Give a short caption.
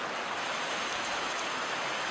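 Fast-flowing floodwater of the Salzach river running bank-high: a steady, even rush of water.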